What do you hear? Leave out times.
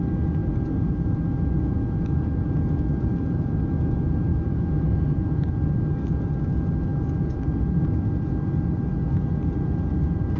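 Steady roar of engine and airflow noise inside the cabin of a Boeing 747SP, heard on approach with the flaps extended, plus a thin steady high whine.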